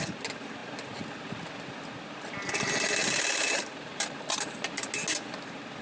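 Sewing machine running in short stitching bursts: a brief one at the start, then a longer run of about a second that builds up and stops abruptly. A handful of sharp mechanical clicks follow.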